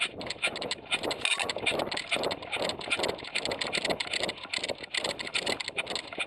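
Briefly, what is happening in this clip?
Jolting handling noise from an action camera strapped to a running dog's vest: rapid, irregular rustling and rattling as fur and harness rub and knock against the camera with each stride, with a few sharper knocks.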